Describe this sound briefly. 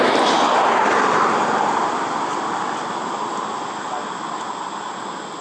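A passing vehicle.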